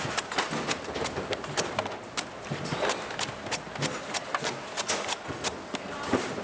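Sharp, uneven knife chops into coconuts, about three knocks a second.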